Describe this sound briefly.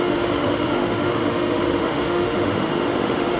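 Aquarium equipment running with a steady low hum and hiss, broken by three short clicks.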